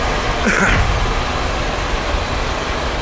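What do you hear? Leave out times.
Steady rumble of motor vehicles.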